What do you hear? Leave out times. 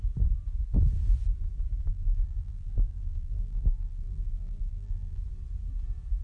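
Handling noise of paper, plastic film and double-sided tape being worked by hand on a hard tabletop. A low rumble runs through, with scattered soft knocks and taps.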